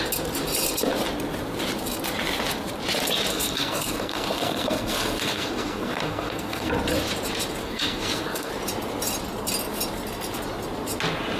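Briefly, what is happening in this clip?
Metal bangles clinking and jingling, with clothes rustling and small knocks as someone rummages in a wooden wardrobe.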